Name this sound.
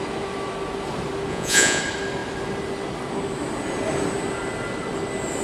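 factory robots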